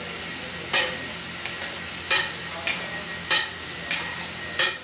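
Metal spatula striking and scraping across a large flat tawa as thick pav bhaji is stirred and mashed, about seven sharp strokes at a little under one a second, over a steady frying sizzle.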